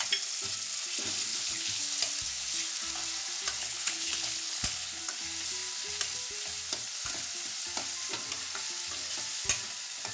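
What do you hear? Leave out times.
Chopped onion, tomato and ginger-garlic paste sizzling in hot oil in a pan while a steel ladle stirs and scrapes through it, with frequent sharp clicks of the ladle against the pan. The onion is being sautéd in the tempering until it turns red.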